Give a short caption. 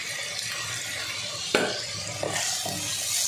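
Chopped onion, tomato and green chilli sizzling in hot oil in a pan while a spoon stirs the freshly salted masala.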